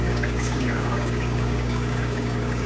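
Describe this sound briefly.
Aquarium filtration running: a steady trickle and rush of water with a low, even pump hum.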